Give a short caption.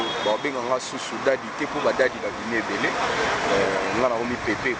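Speech only: a man talking steadily into a microphone.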